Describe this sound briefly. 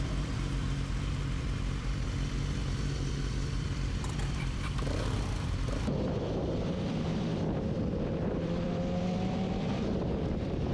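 Motorcycle engines idling steadily.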